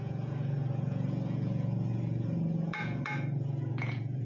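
Hammer tapping a flywheel clamped in a lathe chuck to true it up, three sharp metallic taps with a ring about three seconds in, over the steady low hum of the lathe running.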